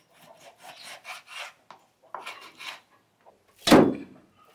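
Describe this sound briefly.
Large kitchen knife sawing and chopping through raw beef on a wooden cutting board.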